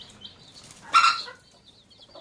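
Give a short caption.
Domestic hen clucking while her chicks peep continuously in quick high chirps, with many sharp clicks of beaks pecking at a plastic plate.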